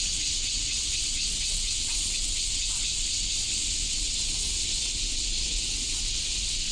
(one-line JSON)
{"title": "齋明寺, Taoyuan City - In the courtyard of the temple", "date": "2017-07-25 08:55:00", "description": "In the courtyard of the temple, Cicada and birds sound", "latitude": "24.89", "longitude": "121.27", "altitude": "185", "timezone": "Asia/Taipei"}